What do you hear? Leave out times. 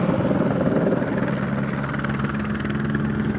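Eurocopter AS350 single-turbine helicopter making low spraying passes.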